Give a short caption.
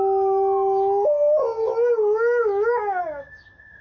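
Ambulance siren wailing in slow rising and falling sweeps, getting louder.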